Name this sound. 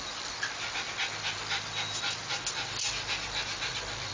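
dog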